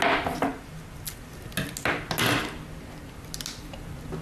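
Double-sided adhesive tape pulled off its roll and cut into a small strip with scissors: two short rasps, one near the start and a louder one about two seconds in, with a few light clicks between and after.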